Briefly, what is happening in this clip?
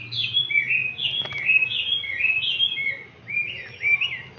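Bird chirping.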